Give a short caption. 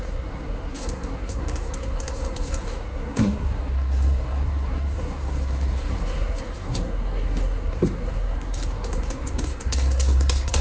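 A bristle brush scrubbing a phone's circuit board, making faint scratchy strokes in three runs, over a steady low electrical hum.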